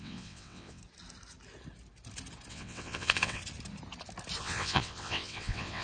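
Jack Russell terriers' claws clicking and scuffling on stone-tile paving as the dogs move and jostle, with a quick run of clicks about three seconds in.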